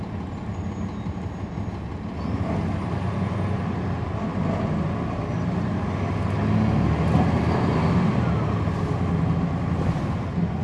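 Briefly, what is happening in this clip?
Inside a NABI 40-SFW transit bus, its Cummins ISL9 diesel engine idles steadily.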